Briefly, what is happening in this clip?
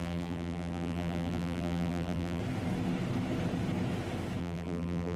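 John Deere S680i combine harvester, with its 13.5-litre six-cylinder twin-turbo engine, running steadily while harvesting rice.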